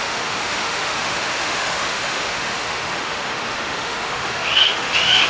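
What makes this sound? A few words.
nature ambience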